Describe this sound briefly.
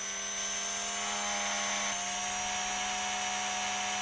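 Blade 300 X electric RC helicopter's brushless motor and rotor head spooling up from rest.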